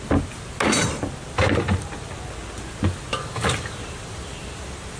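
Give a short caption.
Meat cleaver chopping a whole raw duck into pieces on a wooden chopping block.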